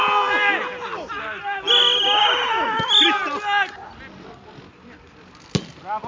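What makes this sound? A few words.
footballers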